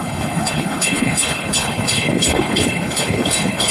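Grade-crossing warning bell ringing about three times a second, over the steady rumble of a freight train rolling away down the track.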